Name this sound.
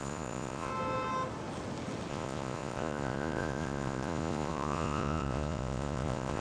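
street traffic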